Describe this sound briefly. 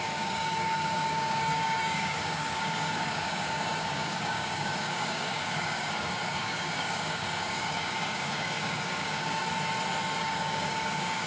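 Handheld electric heat gun blowing steadily, a constant rush of hot air with a steady whine from its fan.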